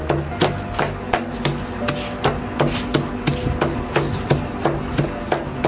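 Cleaver chopping raw pork on a wooden chopping block, mincing it with steady, even strikes about three a second.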